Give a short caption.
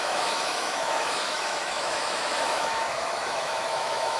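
Hand-held hair dryer switched on.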